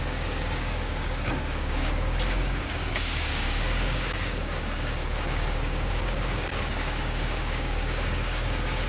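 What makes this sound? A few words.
dump truck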